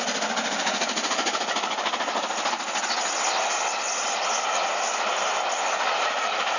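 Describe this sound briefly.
LMS Black Five 4-6-0 steam locomotive working hard past the listener, its exhaust beats coming in a rapid stream, mixed with the rumble and clatter of its coaches on the rails.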